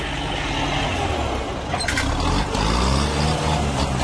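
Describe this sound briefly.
Kubota tractor's diesel engine working under load, revving up and down as it pulls a tree stump out with a chain. A few sharp knocks and clanks sound over the engine.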